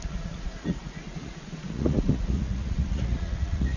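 Steady low rumble of a yacht under way, with wind buffeting the microphone and growing louder about halfway through; a faint brief voice is heard about two seconds in.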